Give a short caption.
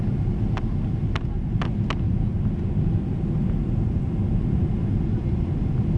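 Steady cabin noise of an airliner on its landing approach, engine and airflow noise heard from a window seat over the wing. A few faint short clicks are scattered through it.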